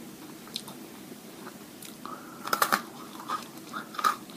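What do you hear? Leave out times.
Someone biting and chewing an Oreo sandwich cookie close to the microphone: a scatter of short, sharp crunches with fainter chewing between them.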